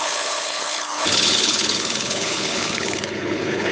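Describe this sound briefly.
Wood lathe spinning a wood blank while a gouge cuts it: a steady scraping hiss of the tool on the wood over the lathe's motor hum.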